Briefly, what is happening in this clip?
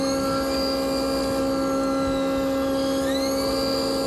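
A 2021 Takeuchi TB240 compact excavator running a RUT MFG 42-inch Brush Eliminator hydraulic mulcher head on 16 gpm auxiliary flow. There is a steady machine drone, and over it a high whine that dips in pitch several times and recovers.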